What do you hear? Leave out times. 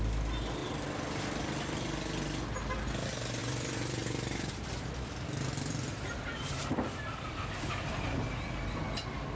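Busy roadside market ambience dominated by road traffic: vehicle engines running and passing.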